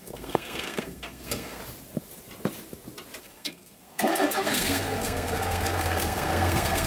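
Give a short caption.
1968 Bombardier tracked snow plow's engine catching on a jump start after its battery died: scattered knocks and clatter.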